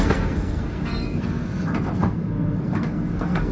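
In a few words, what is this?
elevator door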